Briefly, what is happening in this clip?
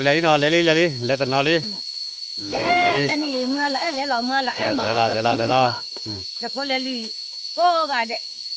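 People talking in short stretches with pauses between, over a steady high-pitched buzz of insects.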